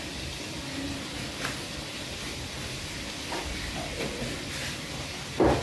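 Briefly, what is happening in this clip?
A large aluminium stockpot of pork leg and broth cooking over a burner with a steady hiss.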